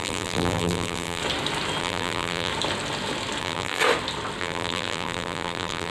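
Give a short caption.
Breaded chicken nuggets deep-frying in hot oil in an iron kadai: a steady bubbling sizzle.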